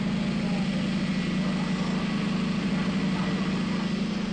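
An engine idling steadily and loudly, with an even low drone that does not rise or fall.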